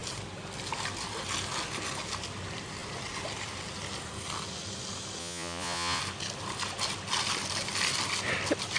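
Water jetting from a garden hose nozzle and splattering, a steady hiss that grows louder and choppier about six seconds in.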